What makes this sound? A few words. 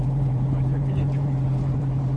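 boat engine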